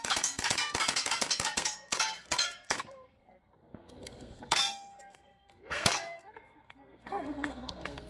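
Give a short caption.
Gunfire from two cowboy action shooters at steel targets. A few spaced shots open.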